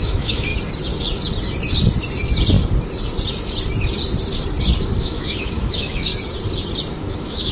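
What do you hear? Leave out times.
A dense morning chorus of many birds chirping and squawking without pause, quick high calls overlapping over a low rumble.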